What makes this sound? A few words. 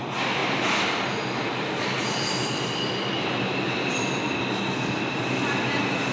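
subway train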